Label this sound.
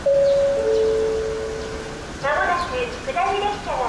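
train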